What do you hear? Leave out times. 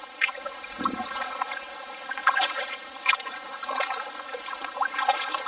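Kayak paddle strokes in calm water.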